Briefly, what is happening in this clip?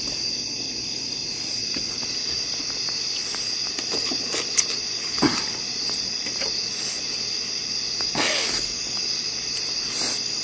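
Steady high chirring of crickets in the night, with a few short scrapes and clicks scattered through.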